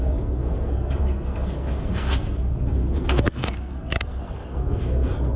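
Steady low rumble of a fishing boat's engine, with a few short sharp knocks near the middle.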